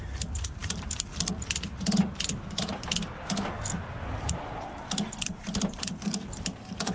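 Ratchet tie-down strap being cranked tight to hold down an ATV, its ratchet clicking in quick, uneven runs of sharp clicks with dull knocks among them.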